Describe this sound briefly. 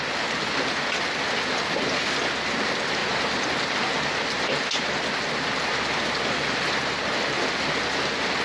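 Steady rain falling, a continuous even hiss.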